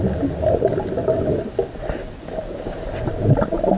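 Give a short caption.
A diver's scuba breathing picked up by an underwater camera.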